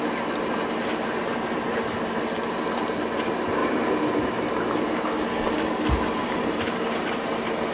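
A steady background rush of noise with a constant low hum, and one brief low thump about five and a half seconds in.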